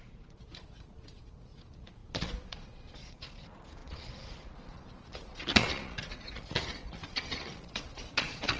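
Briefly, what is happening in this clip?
Trials mountain bike being hopped and ridden on brick paving and a low brick wall: sharp knocks of tyres and frame landing, with the rear hub's freewheel clicking.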